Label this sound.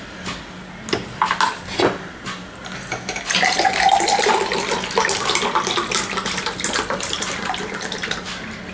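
pouring water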